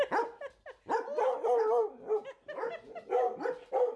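Excited dogs barking and yipping in a rapid, unbroken run of short high calls, worked up at the prospect of going in the caravan.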